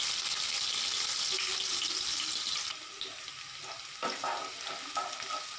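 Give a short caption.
Chopped onion sizzling in hot oil with cumin seeds in a nonstick kadai.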